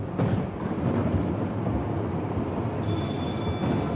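Fairground ride running: a steady rumbling clatter like wheels on a track. A high ringing tone sounds for about a second near the end.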